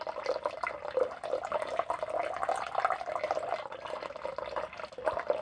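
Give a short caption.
Running water trickling and burbling steadily, with a few low thumps.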